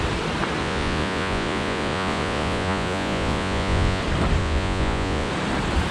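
Wind blowing across the microphone: a steady rushing hiss with an uneven low buffeting rumble underneath.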